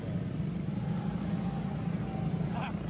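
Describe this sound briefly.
A field of quarter midget race cars with small single-cylinder Honda engines running around a short oval. It is a dense, steady engine drone that swells and eases as the pack passes through the turn.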